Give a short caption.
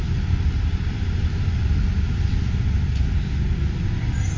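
Street traffic: a steady low rumble of vehicles on a city street.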